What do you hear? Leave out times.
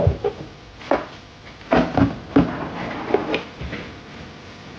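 Metal posters and their cardboard packaging being handled: several sharp taps and knocks.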